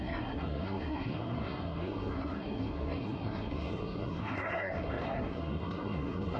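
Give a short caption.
Ride noise heard inside an MRT train carriage as it pulls out of a station and runs on elevated track. Steady electric whine and hum from the train under a constant rumble of wheels on the rails.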